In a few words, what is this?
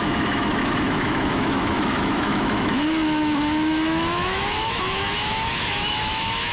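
motorcycle engine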